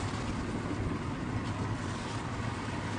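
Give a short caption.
Steady engine drone from a SHERP amphibious ATV as its big tyres churn through broken lake ice and water.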